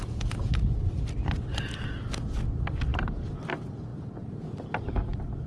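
Scattered clicks and taps from handling fishing tackle and a live mackerel aboard a kayak, over a steady low wind rumble on the microphone.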